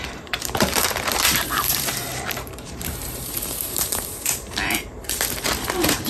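Clear plastic film on a diamond-painting canvas crinkling and crackling as hands smooth it flat and peel it back. The crackles are irregular, with a couple of sharper snaps about a second in. The film is very staticky.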